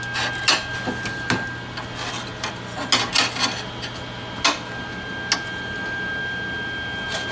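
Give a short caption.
Scattered clicks and light clinks of small flat steel pieces being handled and set down on a workbench, a handful spread over the time. Under them runs a steady high electrical whine with a low hum.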